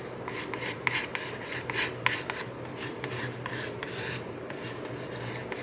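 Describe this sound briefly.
Graphite pencil sketching on corrugated cardboard: runs of short, scratchy strokes with brief pauses.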